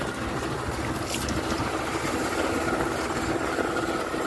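Motorboat engine running steadily at an even pitch, with wind noise on the microphone.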